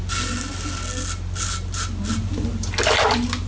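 Double-edge open-comb safety razor scraping through stubble in short, repeated strokes on a cross-grain pass, then a brief, louder splash of water about three seconds in.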